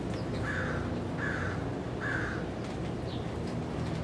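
A crow cawing three times, short harsh calls evenly spaced over about two seconds, over a steady low background hum.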